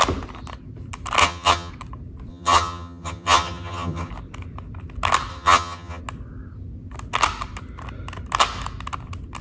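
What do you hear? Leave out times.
Plastic 3x3 Rubik's cube being turned by hand: irregular sharp clicks as its layers turn and snap into line.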